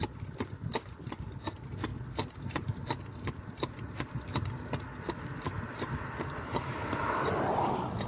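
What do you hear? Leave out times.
Steady clip-clop of a Friesian-cross horse's hooves on asphalt as it pulls a buggy. Motor vehicles pass on the road.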